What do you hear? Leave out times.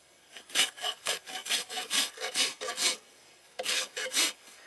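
Hoof rasp filing a horse's hoof during a barefoot trim.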